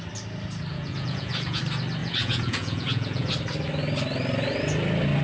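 A motor vehicle engine running close by, getting steadily louder, with short high bird chirps and calls over it.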